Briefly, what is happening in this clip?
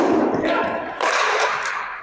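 Roller hockey play echoing around an arena: sticks and puck knocking on the concrete floor and boards.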